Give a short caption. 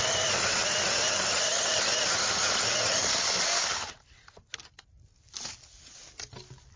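Battery-powered Tomyvic 6-inch cordless mini chainsaw running in four bursts as it cuts into a branch.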